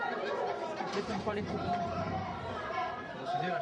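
Several boys' voices talking over each other in a continuous, unintelligible chatter.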